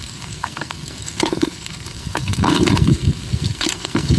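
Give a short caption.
Water dripping and splashing into a plastic bucket as a fish is shaken out of a wet bamboo box trap.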